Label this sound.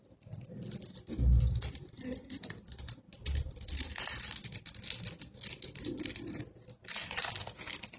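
candy wrapper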